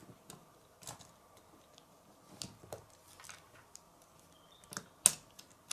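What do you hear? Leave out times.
K'nex plastic rods, connectors and a wheel clicking and snapping together as they are handled and fitted, in light irregular clicks.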